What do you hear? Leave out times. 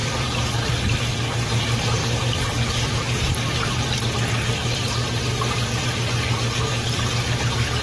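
Pond water trickling and lapping around a crowd of koi, with faint scattered pops and smacks as the fish mouth at the surface, over a steady low hum.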